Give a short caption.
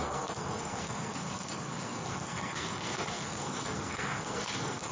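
Steady high-pitched drone of insects chorusing, with scattered scrapes and clicks of a hand digger working dry, stony soil.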